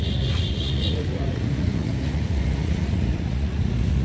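A steady low background rumble, with a brief high, shrill tone in about the first second.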